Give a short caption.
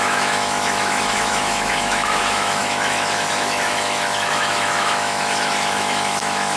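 Aquarium filter running: a steady rush of water with a constant hum underneath.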